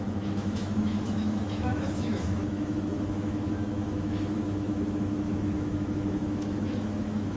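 Steady machine hum with several held low tones, from the refrigeration and air-handling equipment that keeps an ice room at about minus 15 degrees. A few faint clicks and a brief murmur of voice come near the start.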